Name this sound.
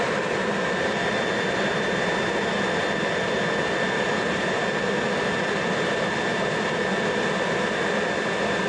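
leaf blower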